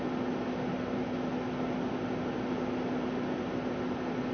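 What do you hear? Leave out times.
A 1978 GE Dual Wave microwave oven running steadily: a constant low hum over the whir of its fan.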